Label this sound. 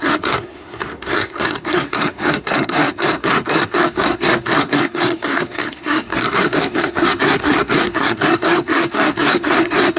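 chain saw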